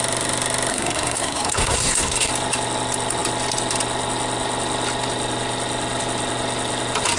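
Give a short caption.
A steady mechanical hum made of several even tones, broken by scattered sharp clicks and crackles.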